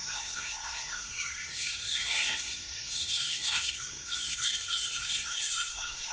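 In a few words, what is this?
birds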